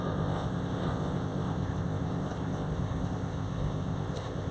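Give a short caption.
Car driving along a paved village street: a steady low rumble of engine and tyres.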